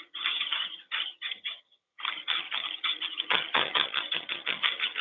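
Rolling pin pressed over cookie dough sandwiched in parchment paper, the paper crackling in quick rapid ticks, with a short break about one and a half seconds in.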